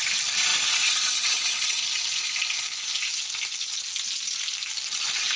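Fresh curry leaves sizzling and spluttering in hot oil in a kadai, a loud, steady crackling hiss: the tempering stage, the oil already holding popped mustard seeds and urad dal.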